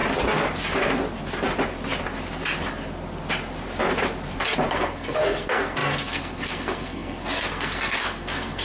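Irregular knocks, clinks and rustles of household things being picked up, moved and set down in a small kitchen, as shelves and the counter are cleared out.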